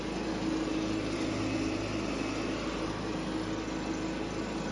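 John Deere 210 garden tractor's Kohler engine of about 10 horsepower running steadily at full throttle while the tractor drives along in second gear.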